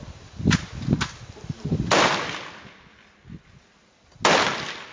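Military bolt-action rifles firing on a covered firing line: two fainter sharp reports about a second in, then two loud shots about two and a half seconds apart, each with a long echoing tail.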